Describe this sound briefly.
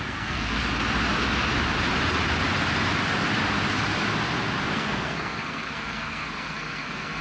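Street traffic.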